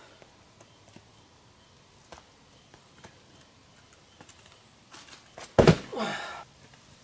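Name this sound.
climber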